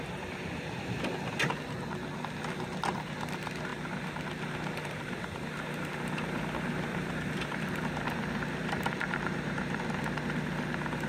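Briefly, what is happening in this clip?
A steady engine hum, running evenly like an idling motor.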